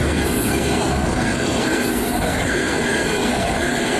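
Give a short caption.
Diesel-hauled passenger train passing close by.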